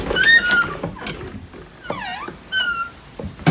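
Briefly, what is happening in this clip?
A closet door being opened, with scraping and a series of high squeaks from its track or hinges.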